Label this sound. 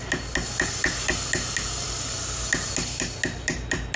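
graver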